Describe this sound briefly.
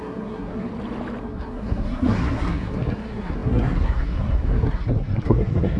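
Wind buffeting the microphone, a heavy gusting rumble, over small waves washing on a sandy shore.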